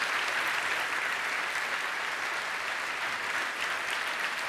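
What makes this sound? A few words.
applause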